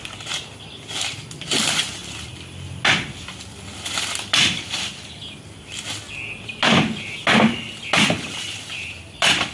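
Wooden boards and frames of an old chicken coop knocking and clattering as it is pulled apart by hand: about six sharp knocks at irregular intervals, with a scrape shortly before the first.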